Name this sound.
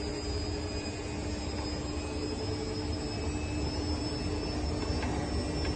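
hum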